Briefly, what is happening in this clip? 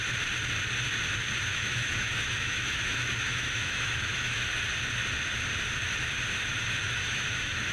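Bajaj Pulsar 200 NS single-cylinder engine running steadily while riding at speed, under a steady rush of wind and road noise.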